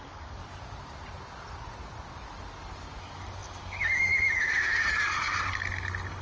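A single animal call about four seconds in, lasting around two seconds and wavering as it falls in pitch, over a low steady rumble.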